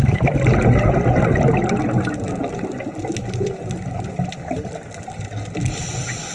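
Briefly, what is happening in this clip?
Scuba diver breathing through a regulator underwater.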